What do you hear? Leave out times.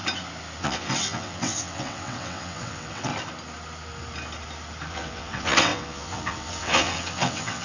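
Komatsu hydraulic excavator's diesel engine running steadily as its bucket pushes over a tree, with repeated cracks, snaps and crunches of wood and branches breaking.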